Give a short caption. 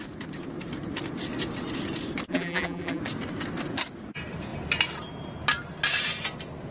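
Small sheet-metal clinks and clicks as the panels of a folding stainless-steel pocket wood stove are handled and set up.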